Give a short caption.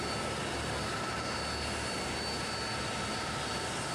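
Airbus A330's twin jet engines running at taxi power: a steady rush of jet noise with thin, steady high whines over a low rumble.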